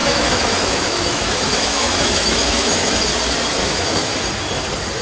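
Shatabdi Express passenger train running, heard from an open coach doorway: a steady rush and rumble of wheels on the rails, with a thin high wheel squeal through the middle.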